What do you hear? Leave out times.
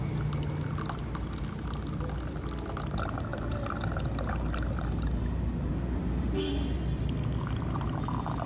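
Hot tea poured from a steel pot through a fine mesh strainer into glass cups: a splashing trickle in two spells with a short break between.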